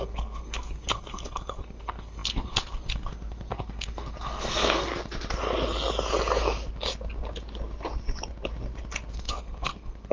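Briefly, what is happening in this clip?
Close-miked eating sounds: a person biting and chewing food, with many small crunches and wet mouth clicks, and a few longer, louder stretches of noise.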